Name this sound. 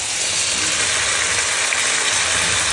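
frying chicken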